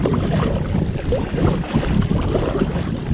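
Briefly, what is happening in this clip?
Water splashing and lapping as a kayak is paddled across choppy sea, the paddle blades dipping in turn, with wind on the microphone.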